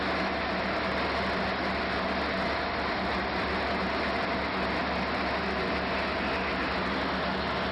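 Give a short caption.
Sand-recycling dewatering screen running steadily and loudly, its twin vibration motors shaking the polyurethane screen deck under wet sand slurry, with a constant low hum under a dense mechanical and splashing noise.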